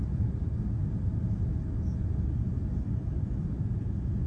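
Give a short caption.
Steady rumble of airflow and engines inside a Boeing 787 passenger cabin on approach to landing, with a faint steady hum above it.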